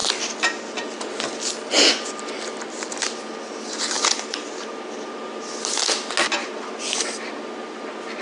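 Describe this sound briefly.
Kitchen tools being handled out of their packaging: plastic wrapping crinkles and rustles, with small clicks and taps.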